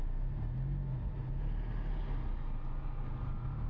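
Car engine and road noise heard from inside a moving car: a loud, steady low rumble with a droning hum that rises and falls slightly.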